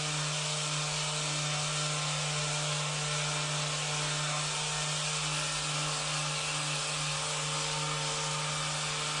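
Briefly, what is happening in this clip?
Handheld Rapid Release therapy device buzzing with a steady, very fast vibration while pressed against the neck and upper back.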